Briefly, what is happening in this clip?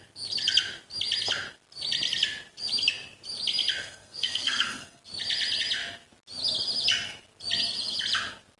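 Baby chick peeping.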